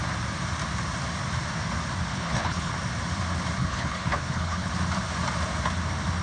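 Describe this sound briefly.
Yanmar HS 2000 sugarcane harvester running steadily while cutting cane, with a tractor pulling the cane trailer alongside: a constant low engine drone under a noisy rush, with a few faint sharp ticks.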